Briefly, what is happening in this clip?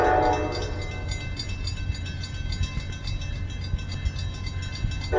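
Amtrak ACS-64 electric locomotive sounding its horn in several separate blasts as it approaches.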